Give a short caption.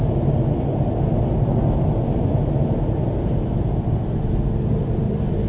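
Steady low rumble of engine and road noise inside a Kia car's cabin while it drives at motorway speed.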